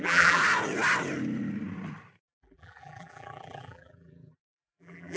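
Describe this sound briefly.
Leopard roaring.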